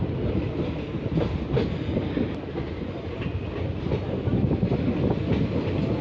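Passenger train running along the track, heard from its open doorway: a steady rumble of the coaches with the wheels clacking over the rail joints.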